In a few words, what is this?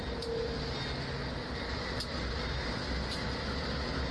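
diesel locomotive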